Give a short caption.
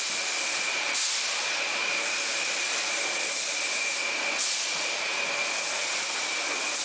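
A 6-litre PET bottle filling and packing line running.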